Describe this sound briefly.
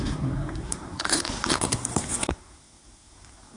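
Rustling and several sharp clicks as a clip-on lavalier microphone is handled and its plug pushed into a phone.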